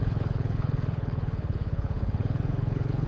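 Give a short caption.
A small vehicle engine running as the vehicle moves along a road, its low note rising and falling a few times, with wind rumbling on the microphone.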